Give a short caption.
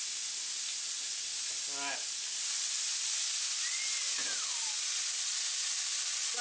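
Ribeye steaks sizzling hard in a hot frying pan.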